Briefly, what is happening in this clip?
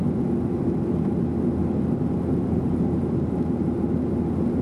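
Steady cabin drone of a Boeing 737-800 in flight, heard from a rear window seat: its CFM56-7B turbofan engines and the airflow over the fuselage make a constant low rumble with a faint steady hum, unchanging throughout.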